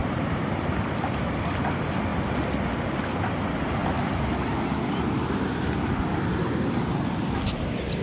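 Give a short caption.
Steady rush of water pouring over a low concrete weir.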